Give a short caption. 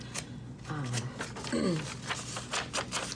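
Sheets of paper being handled and shuffled: a run of crisp rustles and light crackles.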